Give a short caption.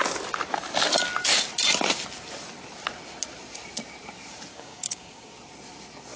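Small stones clicking and clattering against each other in a hand, with loose rock gravel crunching.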